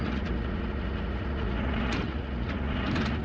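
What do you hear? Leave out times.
Yanmar diesel engine of a JoyT5 JT5600 6.2-ton mini excavator running steadily while its hydraulics work the thumb attachment.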